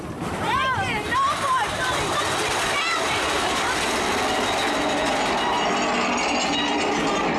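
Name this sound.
roller coaster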